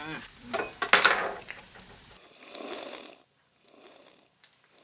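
A man's wordless vocal noises: a wavering, warbling sound at the start, loud breathy sounds about a second in, then a hiss-like exhale about three seconds in.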